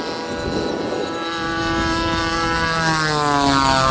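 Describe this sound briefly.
Twin 80 mm electric ducted fans of a Freewing A-10 Thunderbolt II RC jet whining in flight.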